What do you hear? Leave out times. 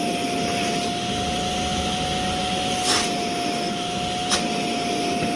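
Shark Navigator upright vacuum running with a steady whine over the rush of airflow.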